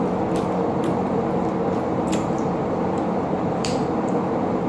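Mouth sounds of someone eating milkfish and rice by hand: a handful of short wet clicks and smacks while chewing, over a steady low hum.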